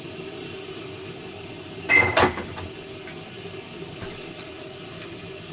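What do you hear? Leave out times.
Camping gas cylinder burner hissing steadily under a steel teapot, with scattered clinks and knocks of metal and dishes.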